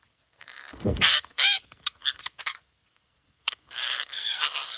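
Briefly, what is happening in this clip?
Several red-breasted parakeets calling.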